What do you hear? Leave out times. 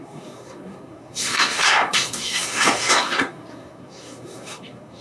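A few short knocks and scraping clicks of something being handled.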